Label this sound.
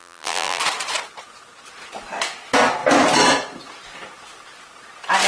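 plastic bag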